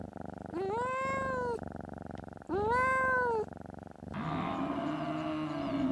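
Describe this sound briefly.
Animal calls: four separate rising-and-falling, meow-like cries.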